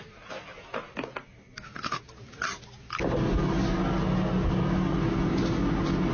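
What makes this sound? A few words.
paper packet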